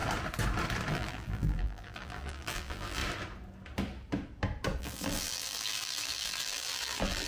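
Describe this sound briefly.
Plastic bag of frozen calamari rings crinkling and rustling as it is handled, in irregular crackling spurts with a few sharp clicks.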